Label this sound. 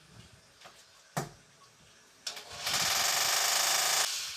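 power drill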